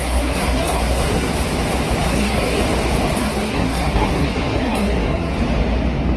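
High-speed train passing through the station at speed: a steady, loud rush of wheels on rail and air, under the covered platforms.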